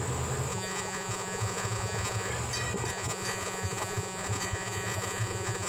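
Steady outdoor ambience: a continuous high-pitched drone of crickets over a low steady rumble.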